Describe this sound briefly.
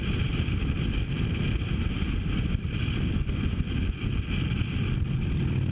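Steady riding noise from a Harley-Davidson motorcycle cruising at road speed: the engine running under a constant rush of wind on the microphone, with no clear rise or fall.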